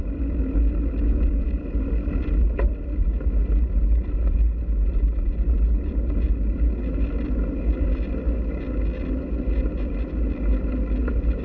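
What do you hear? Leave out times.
Steady low rumble of wind and road vibration on a bike-mounted camera's microphone while riding a dirt and gravel track.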